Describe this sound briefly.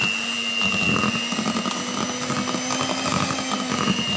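Miyako electric hand mixer running at a steady high whine while its beaters whip sponge-cake batter in a bowl.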